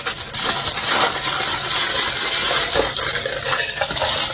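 Metal kitchen utensils clinking and scraping against a dish in rapid, irregular clicks.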